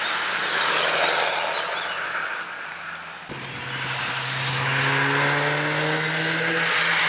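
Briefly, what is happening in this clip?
Cars driven hard on a race track going past, engine and tyre noise.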